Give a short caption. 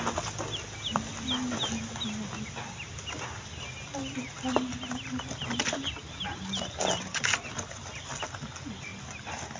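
Newly hatched domestic ducklings peeping constantly, many short high calls overlapping, with a few sharp taps among them.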